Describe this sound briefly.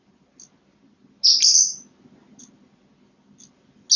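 Pet lovebirds (a black-masked lovebird and a violet Fischer's lovebird) chirping.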